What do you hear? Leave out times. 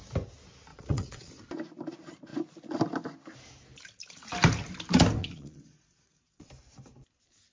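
Plastic reverse osmosis filter housings being unscrewed with a plastic housing wrench and handled, giving scattered clicks, knocks and clunks of hard plastic.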